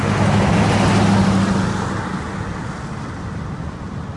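A vehicle driving past, with a hiss that swells to its loudest about half a second in and fades away over the next two seconds.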